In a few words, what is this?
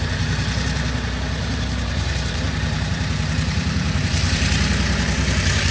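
diesel locomotive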